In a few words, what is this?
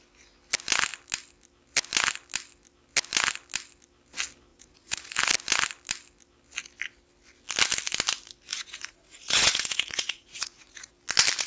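clay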